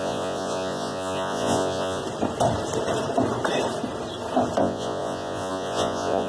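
Sharp metal clicks and taps from a screwdriver working a stiff quarter-turn valve on a hot-water heating return line, over a steady low rush. The taps are clustered in the middle, the loudest just before the end of the cluster.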